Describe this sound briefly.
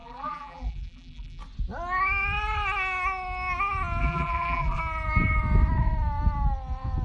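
Tabby cat yowling in two long, drawn-out calls.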